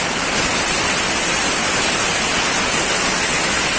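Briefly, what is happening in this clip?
Compressed-air blow gun hissing steadily as it blows water off a freshly vaporblasted aluminium engine casing to dry it.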